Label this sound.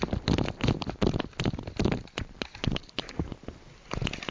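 footsteps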